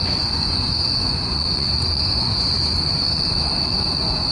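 Crickets trilling in a steady, continuous high-pitched chorus, over a low rumble.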